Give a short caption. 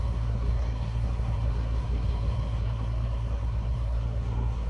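Heavy diesel earthmoving equipment working a landfill.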